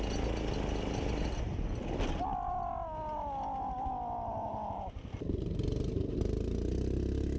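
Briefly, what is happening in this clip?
Small single-cylinder go-kart engines running hard off-road, the sound changing abruptly several times.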